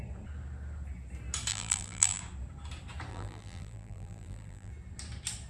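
Light clicks and clinks of small bicycle parts being handled during assembly at the handlebar and stem. A cluster comes about one and a half seconds in, with one sharp click the loudest, and two more clicks come near the end, over a low steady hum.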